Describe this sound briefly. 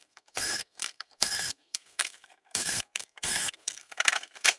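Screws being undone from the sheet-metal casing of a split-system air conditioner's outdoor unit. The tool gives short bursts of rapid mechanical clicking, dozens of times, with brief gaps between.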